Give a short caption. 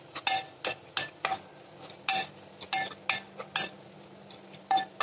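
A spoon clinking and scraping against the inside of a metal cooking pot while stirring frying onions, in three bouts of rapid, ringing clinks separated by short pauses.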